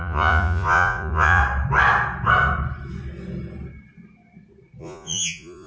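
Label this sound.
dog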